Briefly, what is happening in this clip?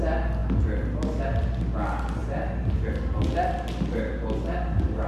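A person talking, over the taps and light thuds of two dancers' shoes stepping on a wooden floor as they work through swing steps. A steady low hum runs underneath.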